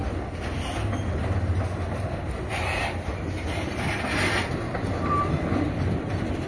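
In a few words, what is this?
freight train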